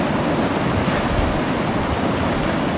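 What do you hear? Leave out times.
Whitewater rapids rushing and churning steadily around the raft.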